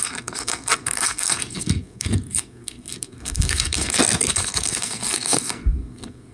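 Trading-card pack wrapper crinkling and tearing as the cards are pulled out and handled, a run of irregular crackling rustles that stops about five and a half seconds in.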